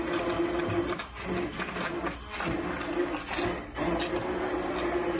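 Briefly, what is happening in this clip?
Handheld immersion blender running in a pot of cooked vegetables and stock, its motor humming steadily as it purees the chunks into a thick soup, with a few brief dips as the blade is moved through the pot.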